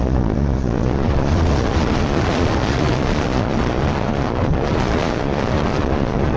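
Komatsu PC8000 hydraulic excavator working close by, its machinery noise mixed with heavy wind on the microphone into a loud, steady, unbroken noise.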